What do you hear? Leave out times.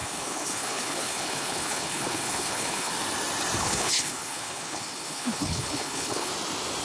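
A pop-up lawn sprinkler's water jet hissing steadily.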